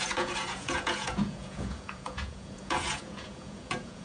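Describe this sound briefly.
A metal spoon stirring cream into thick puréed soup in a stainless steel pot: soft wet sloshing with scattered clinks of the spoon against the pot.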